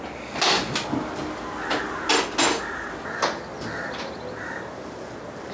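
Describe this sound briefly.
Crows cawing at intervals: several short, harsh caws.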